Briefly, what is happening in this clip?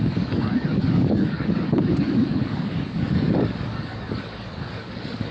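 Wind buffeting the microphone on a moving boat, in uneven gusts, over the wash of water against the hull.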